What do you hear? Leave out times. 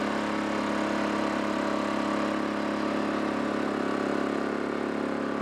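Air-cooled single-cylinder two-stroke Sachs diesel engine of a Holder A12 tractor running steadily while the tractor pulls a cultivator through soil.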